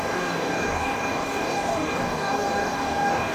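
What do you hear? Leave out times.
Fire engine siren holding one steady high tone.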